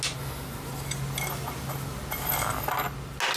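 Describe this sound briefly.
Metal tools and parts clinking and knocking during work on a scooter's belt drivetrain.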